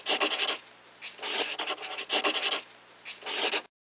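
Pen scratching across paper in four quick strokes, as a signature is scrawled, stopping abruptly near the end.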